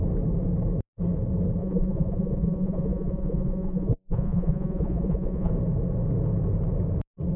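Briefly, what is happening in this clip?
Steady wind rush and road noise on a handlebar-mounted camera's microphone as a road bicycle rolls along asphalt.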